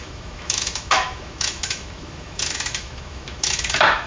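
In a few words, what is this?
ratchet wrench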